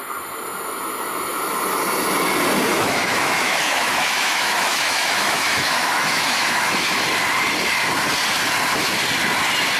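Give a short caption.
SBB IC2000 double-deck intercity train, led by a red Re 460 electric locomotive, passing through the station at speed right beside the platform.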